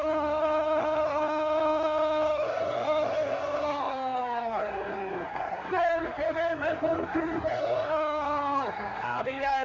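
Football commentator's drawn-out goal cry, "gol" held on one steady note for about four seconds before its pitch slides down, then excited wavering shouting with a second held note that falls away near the end.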